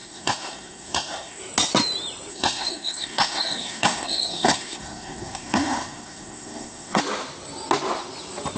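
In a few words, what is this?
chopping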